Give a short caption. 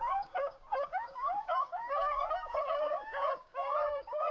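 A pack of beagles baying on a rabbit's track, many voices overlapping without a break.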